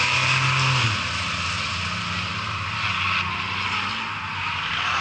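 Race cars' engines running on a paved oval. One engine is loud for about the first second, then fades as it pulls away, leaving the steadier sound of several cars lapping farther off.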